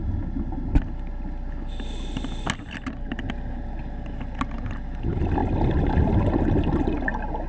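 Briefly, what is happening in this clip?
Scuba diver breathing through a regulator underwater: a short hiss on each inhale and a rumbling burst of exhaust bubbles on each exhale, about four breaths, over a steady low hum.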